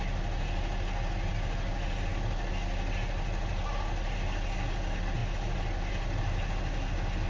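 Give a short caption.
Steady low hum under a constant noisy background, unchanging throughout.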